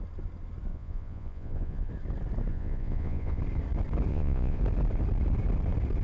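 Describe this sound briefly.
Motorcycle riding at road speed, heard from a camera on the bike: a BMW GS boxer-twin engine running under heavy wind noise on the microphone.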